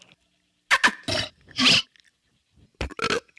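Electro-acoustic noise collage: irregular bursts of noise and sharp clicks broken by short silences, with a cluster of loud bursts between about a half and two seconds in and a shorter cluster near the end.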